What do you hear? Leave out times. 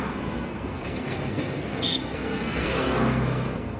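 Road traffic passing.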